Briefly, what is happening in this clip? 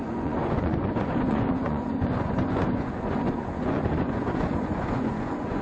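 Narrow-gauge steam train's carriages running along the track: a steady rumble and rattle of wheels on rails, with wind buffeting the microphone held out of the carriage window.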